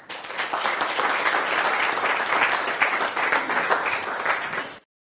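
Audience applauding; the clapping builds over the first second, holds steady, and cuts off abruptly about five seconds in.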